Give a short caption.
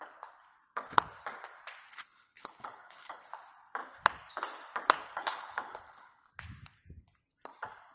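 Table tennis ball played back and forth in a backspin push rally.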